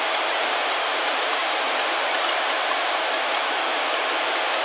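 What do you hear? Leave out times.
Steady loud hiss of an open recording microphone with no low end, with a few faint clicks.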